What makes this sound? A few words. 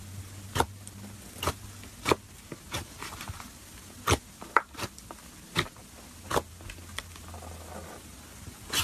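slime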